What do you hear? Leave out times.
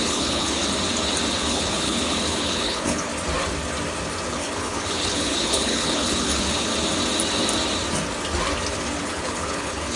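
CNC lathe threading the muzzle of a Ruger 10/22 barrel, with its spindle running and coolant spraying steadily onto the cut.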